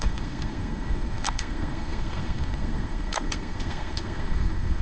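Computer mouse button clicked three times, each a quick press-and-release double click sound, over a low steady hum.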